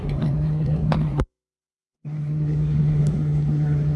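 Airliner cabin noise while taxiing after landing: the engines' steady hum over a low rumble, with a few faint ticks and rattles. The sound drops out completely for under a second about a third of the way in, then comes back.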